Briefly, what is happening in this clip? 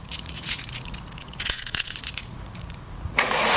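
Glass marbles clattering and clinking against each other in a plastic tub, stirred in bursts by a hand, with quieter gaps between.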